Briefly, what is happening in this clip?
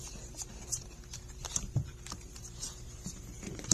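Magic: The Gathering cards being handled and set down on a playmat: scattered faint taps, flicks and rustles.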